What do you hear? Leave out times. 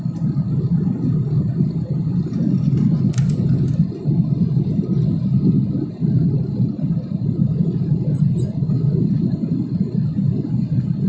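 Steady low rumble of an Airbus A320's engines and rushing air, heard inside the passenger cabin during the climb after takeoff.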